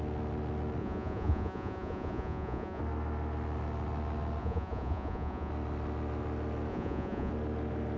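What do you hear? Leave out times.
Paramotor engine and propeller running steadily in flight.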